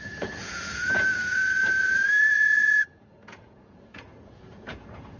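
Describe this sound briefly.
The 1920 Baldwin steam locomotive's whistle blows one long blast with a steam hiss.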